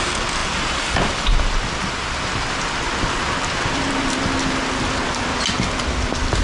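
Heavy rain pouring down, a steady hiss, with a few light clicks and knocks. A sharper metallic click comes late on as a chain-link gate latch is worked.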